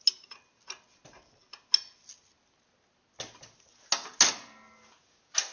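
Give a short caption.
Small metallic clicks, clinks and scrapes of a gloved hand and tools handling and screwing the valve-adjustment cap back onto a Honda XR70R cylinder head.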